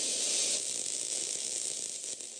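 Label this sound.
hiss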